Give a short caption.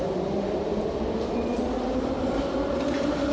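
Metro train running in the station below: a steady rumble with a motor whine that slowly rises in pitch and grows louder.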